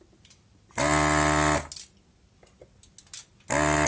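Vacuum desoldering gun's pump buzzing in two short bursts of under a second each, about a second in and near the end, as solder is sucked off the motor board's terminal posts. Faint clicks of the tool on the board between the bursts.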